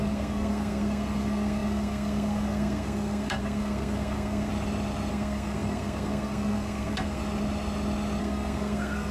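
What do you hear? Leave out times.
A heavy truck engine running steadily at a constant pitch.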